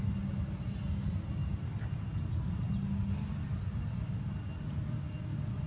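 Steady low rumble of outdoor background noise, with a faint thin high tone coming and going.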